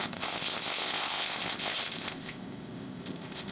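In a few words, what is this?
plastic bag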